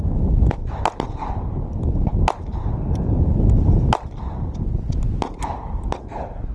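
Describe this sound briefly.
Walther P22 pistol firing .22 LR rounds in a string of sharp, irregularly spaced shots, some in quick pairs, each with a short echo. The pistol cycles through the magazine with no problem.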